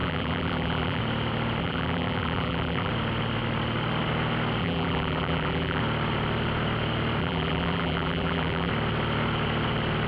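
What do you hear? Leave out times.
Steady drone of a high-wing light aircraft's engine and propeller, heard from inside the cabin in flight.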